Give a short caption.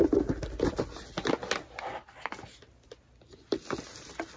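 A small CD album package being opened by hand.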